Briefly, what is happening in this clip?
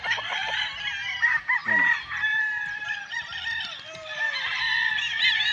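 Many gamecock roosters crowing over one another in a continuous chorus.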